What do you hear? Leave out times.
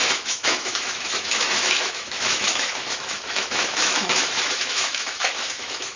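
Grey plastic mailing bag crinkling and crackling as it is handled and pulled open, a dense, unbroken run of rapid crackles.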